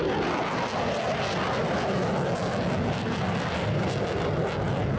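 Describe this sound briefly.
F-16 fighter jet's General Electric F110 turbofan, a loud continuous jet noise.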